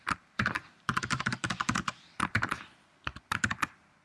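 Typing on a computer keyboard: quick runs of keystrokes with short pauses between them, and a longer pause near the end.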